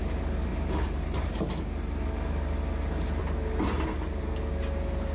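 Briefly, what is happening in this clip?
Mini excavator's diesel engine running steadily.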